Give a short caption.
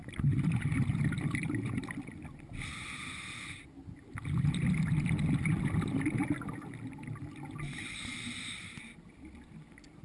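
Scuba diver breathing through a regulator: a hissing inhale.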